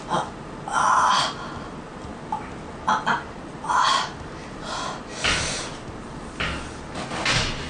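A man's pained gasps and strained breaths in short bursts about every second, from the pain of a hurt shoulder.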